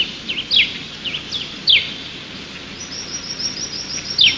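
Birds calling in the bush: a series of short, sharply falling chirps, and about three seconds in a quick run of high repeated notes, over a faint steady hiss.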